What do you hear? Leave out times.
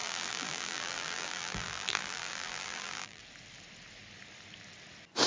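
Pancake syrup sizzling in a hot cast-iron skillet.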